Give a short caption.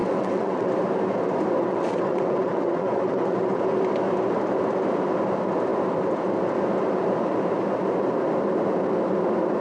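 Steady driving noise of a car on the road: a constant engine and tyre hum.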